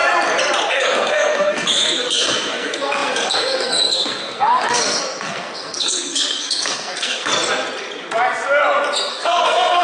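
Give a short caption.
Live basketball game on a hardwood gym floor: the ball dribbling, sneakers squeaking and players and spectators calling out, all echoing in the hall.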